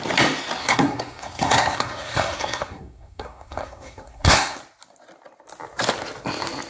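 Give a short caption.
Stiff plastic blister packaging being pried and pulled off its cardboard backing card: irregular crackling and crinkling.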